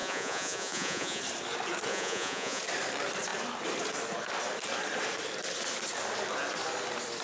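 Indistinct voices in a gym hall, with a few sharp knocks, the loudest about half a second in and another just past the middle.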